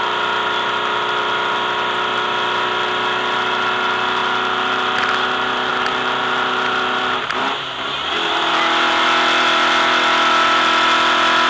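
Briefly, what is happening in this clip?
Volkswagen race car's engine pulling hard at high revs, its pitch climbing slowly.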